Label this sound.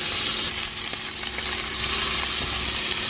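frying steak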